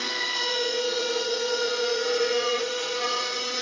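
Router running in a homemade router table, its round-over bit cutting along the edge of a scrap wood board fed by hand. A steady high whine that dips slightly in pitch mid-way as the wood is pushed into the bit, then rises again near the end.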